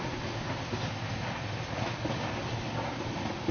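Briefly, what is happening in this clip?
Express train running along the track: a steady rumble with the clickety-clack of wheels over rail joints and occasional sharper clacks.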